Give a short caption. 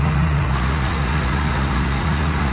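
Orec HRC663 tracked hammer-knife brush cutter's four-stroke engine running steadily as the machine is driven through scrub.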